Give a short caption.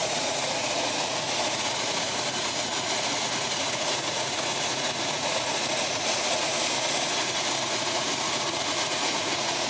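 Pellet burner running at full power: a steady rushing hiss of its combustion fan and flame, with a few faint clicks.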